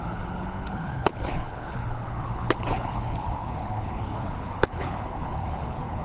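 Outdoor ambience: a steady low drone with a faint gliding whine, broken by four sharp knocks at uneven intervals.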